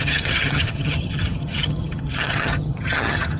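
Paper seed packet crinkling and rustling as it is handled and opened, with two louder bursts of crinkling near the end.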